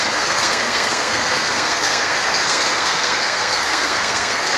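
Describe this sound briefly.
Heavy rain pouring down steadily, with drops hitting a corrugated roof in a dense, even patter.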